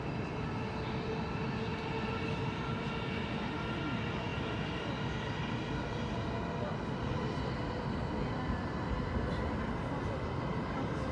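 Steady running noise of an electric commuter train heard from inside the carriage: a constant rumble with a faint steady whine over it.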